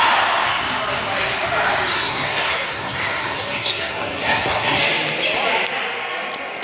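Dodgeball game on a hardwood gym floor: balls bouncing and smacking off the floor and players, over continuous shouting and yelling from many players, all echoing around the gym.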